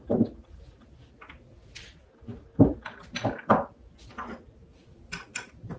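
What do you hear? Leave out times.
Small metal parts of an old hand drill clicking and knocking as they are handled and fitted together.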